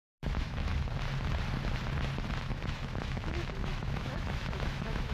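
Playback of the unrestored 1888 Edison wax-coated cardboard cylinder: a dense hiss full of crackles and pops over a low hum, starting suddenly about half a second in. It is the surface noise of the worn cylinder, heavy enough to bury the recording.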